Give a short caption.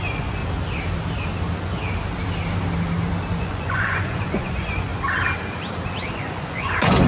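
Small birds chirping now and then over a faint steady hum.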